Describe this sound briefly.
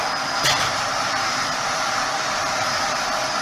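Canister vacuum cleaner running steadily while vacuuming a concrete floor, with a faint high whine over its rushing noise.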